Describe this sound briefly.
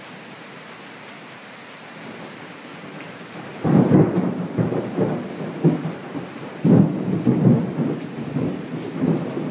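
Summer thunderstorm: steady heavy rain hissing down on trees.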